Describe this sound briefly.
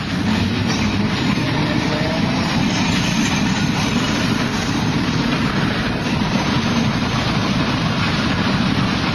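Milan street tram running on its rails.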